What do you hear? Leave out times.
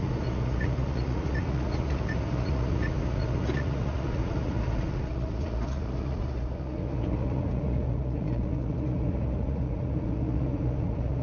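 Tata heavy truck's diesel engine running steadily at highway cruising speed with road noise, a continuous low drone.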